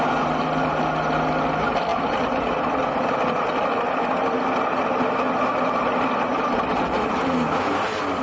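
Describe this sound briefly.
Six-cylinder speedway sedan's engine running hard, heard from inside the cockpit, its note rising and falling as the driver gets on and off the throttle.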